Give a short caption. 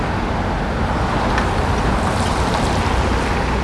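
Diesel engine of a John Deere 470G track excavator running as the machine swings and digs: a steady, loud low drone.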